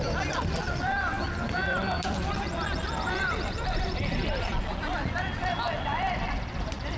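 Players' voices shouting and calling to each other across a football pitch, heard from a distance. Two sharp knocks of the ball being kicked come about half a second in and just under two and a half seconds in.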